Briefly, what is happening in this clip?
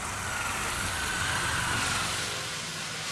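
Street ambience: a steady low rumble of road traffic.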